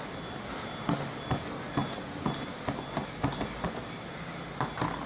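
Light taps of an ink pad dabbed onto a masked rubber stamp to re-ink it, about two a second with a quicker run in the middle and one sharper tap near the end.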